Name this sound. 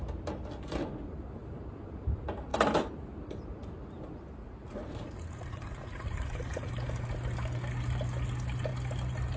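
water pouring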